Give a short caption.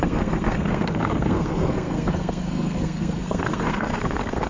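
Hero Honda Splendor motorcycle's single-cylinder four-stroke engine running at a steady riding speed, with wind buffeting the microphone.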